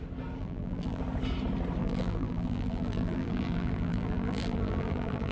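Steady engine drone with a constant low hum and a few faint ticks.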